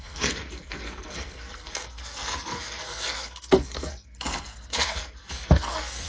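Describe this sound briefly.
White tissue paper and crinkle-cut paper shred rustling and crinkling as they are folded and tucked around items in a cardboard box, with frequent small crackles and taps.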